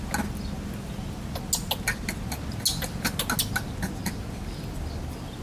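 Infant macaque giving a quick run of short, high squeaks, starting about a second in and lasting a couple of seconds, over a steady low background rumble.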